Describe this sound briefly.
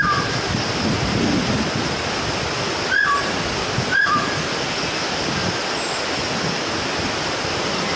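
Common hill myna calling.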